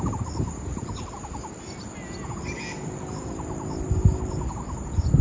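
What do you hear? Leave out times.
Insects chirring steadily in the forest, one continuous high-pitched drone.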